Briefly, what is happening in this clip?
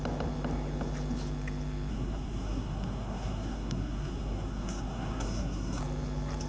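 Eating rice by hand from a steel plate: fingers mixing and scooping rice with scattered light clicks against the metal, along with chewing.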